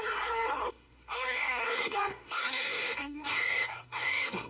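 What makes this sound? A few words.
baby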